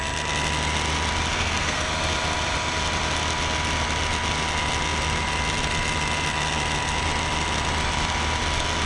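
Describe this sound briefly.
A small plane's motor running steadily, recorded by a camera on board.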